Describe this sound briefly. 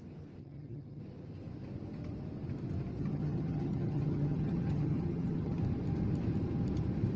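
Airliner jet engines spooling up for take-off, heard from inside the cabin.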